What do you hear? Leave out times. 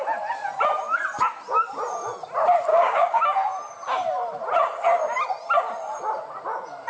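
A pack of hunting dogs barking on a wild boar chase.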